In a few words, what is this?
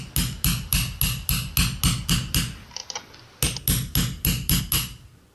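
hammer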